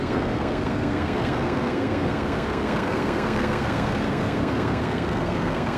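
Diesel locomotive engine running loudly and steadily close by, without let-up.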